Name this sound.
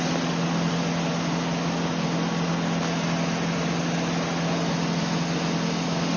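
motor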